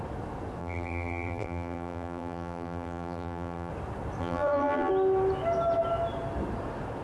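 A whistle gives one short high blast, then a diesel locomotive's two-tone horn sounds about four and a half seconds in, lasting around two seconds. A horn answering the flag and whistle like this is the driver acknowledging the right-away to depart.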